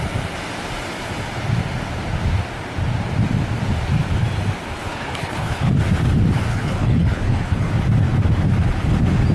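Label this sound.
wind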